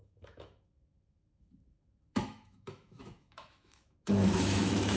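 A few plastic knocks and clicks as the food pusher is fitted into the feed chute of a Bosch MES3500 VitaJuice 3 centrifugal juicer, then about four seconds in the 700 W motor switches on and runs loud and steady with a low hum as the pusher presses the vegetables in.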